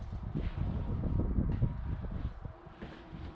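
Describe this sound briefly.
Wind buffeting the microphone in gusts, with scattered knocks and rustling.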